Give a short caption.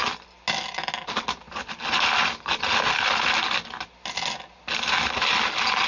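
Small metal charms and stones being stirred and rummaged by hand in a wooden box, a jingling clatter that comes in irregular handfuls with short pauses, as the charms are mixed before being cast.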